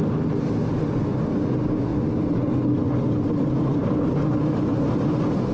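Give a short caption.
A small steel roller coaster train running steadily along its track, with wind rushing over the ride-mounted camera's microphone as a continuous loud rumble.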